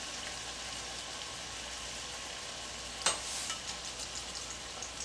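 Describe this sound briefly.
Ground beef sizzling steadily as it browns in a skillet.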